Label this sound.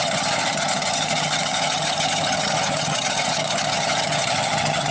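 engine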